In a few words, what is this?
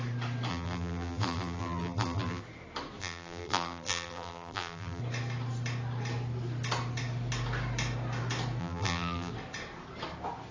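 power tool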